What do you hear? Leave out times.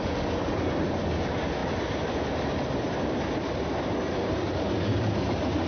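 A freight train's cars rolling past at close range: a loud, steady rumble and clatter of steel wheels on the rails, with no horn sounding.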